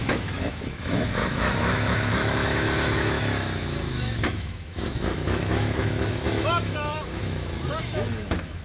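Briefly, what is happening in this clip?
A column of motorcycles riding past at close range, engines running and revving unevenly, with horns sounding several times.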